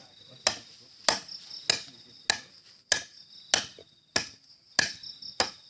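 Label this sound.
knife chopping wood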